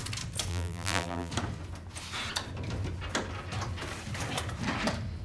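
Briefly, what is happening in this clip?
A wooden door pushed open and a dresser drawer pulled out and rummaged through: scattered knocks, clicks and rustles.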